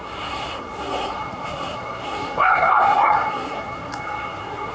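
A dog barking a quick run of about three barks a little past halfway, over a faint steady hiss.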